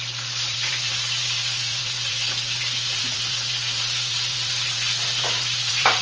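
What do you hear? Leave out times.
Breaded chicken pieces pan-frying in hot oil: a steady sizzle.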